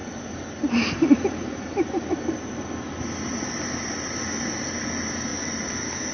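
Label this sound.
insects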